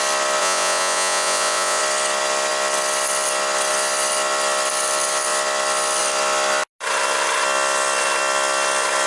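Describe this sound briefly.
Wood lathe running with a steady motor whine, under the scrape of a hand-held flat scraper cutting beads and grooves into the spinning wood.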